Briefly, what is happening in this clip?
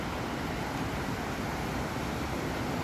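Whitewater rapids of a river rushing steadily.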